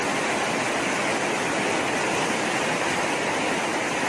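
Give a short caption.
Floodwater rushing fast down a street in a churning torrent: a steady, unbroken rush of water.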